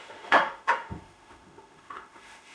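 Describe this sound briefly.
Scattered small clicks and knocks from a screwdriver and gloved hands handling the plastic pressure relief valve and housing of an electric shower.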